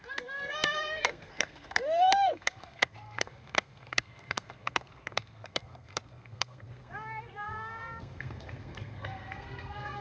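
Runners' footfalls crunching on a gravel path, about three a second, as runners pass close by. Voices shout in the first couple of seconds and again later.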